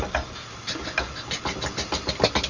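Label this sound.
spoon on can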